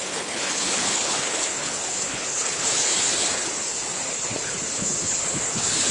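Steady wash of small waves breaking on a sandy beach, mixed with wind on the microphone that rumbles more near the end.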